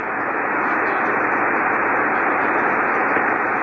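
Shortwave receiver hiss: open 75-meter band noise through a Yaesu FT-1000MP Mark-V on lower sideband, with no station talking. The hiss rises over the first second, then holds steady.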